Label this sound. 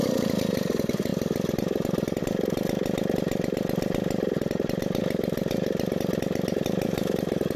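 chainsaw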